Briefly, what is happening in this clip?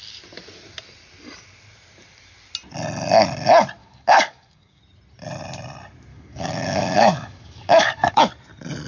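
A dog vocalising in two runs of pulsing, pitch-bending noises.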